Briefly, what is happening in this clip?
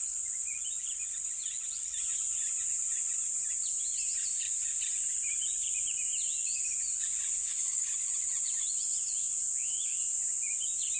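A dense chorus of crickets making one steady, very high-pitched drone, with many short bird chirps and a few slow falling whistles over it.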